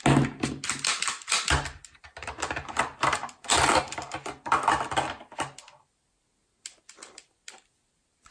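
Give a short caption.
Hard plastic toys clicking and clattering in bursts: plastic surprise eggs and a plastic toy claw grabber being handled, with quiet gaps between bursts.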